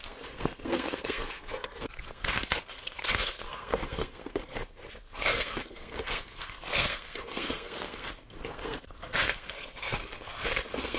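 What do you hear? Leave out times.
Close-up crunchy bites and chewing of a foam ice donut, a dense irregular run of crisp crunches one after another.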